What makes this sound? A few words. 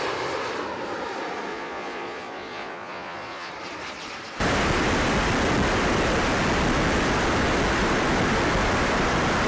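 model jet turbine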